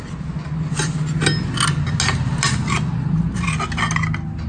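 A circular saw blade and washer clinking against the saw's metal spindle as the blade is fitted and seated: a run of short metallic clicks between about one and three seconds in, a few softer ones near the end, over a steady low hum.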